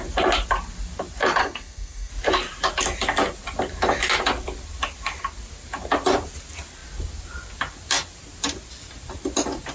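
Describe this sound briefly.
Small screws being set and turned in by hand with a screwdriver in the bottom panel of a Marantz TT451 turntable: faint, irregular clicks and ticks of the screwdriver and screws, with light handling of the case.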